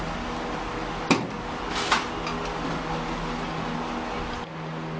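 A single sharp knock about a second in, then a few lighter clicks, over a steady low hum.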